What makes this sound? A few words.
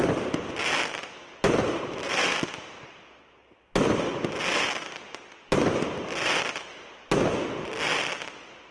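fireworks cake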